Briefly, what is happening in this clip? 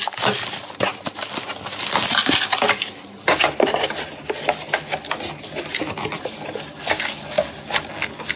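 Crinkly material being handled: dense rustling and crinkling with many sharp little clicks and taps.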